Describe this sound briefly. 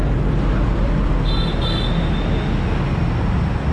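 Steady street traffic.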